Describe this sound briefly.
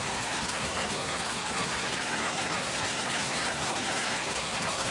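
Heavy rain falling on river water, a steady, dense patter of drops.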